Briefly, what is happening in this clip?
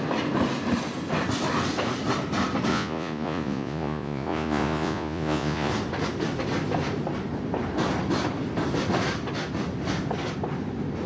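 Freight cars, covered hoppers, rolling past on jointed rail: a steady clickety-clack of wheels striking the rail joints over a rolling rumble.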